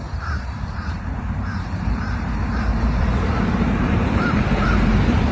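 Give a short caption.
Hammer driving nails into wood. A short run of light, quick taps comes first.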